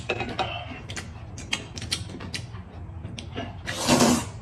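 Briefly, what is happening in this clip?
Close-miked eating: noodles being slurped and chewed, with many small wet mouth clicks and smacks.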